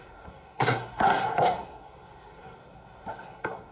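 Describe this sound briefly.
Meat cleaver chopping raw meat on a wooden cutting board.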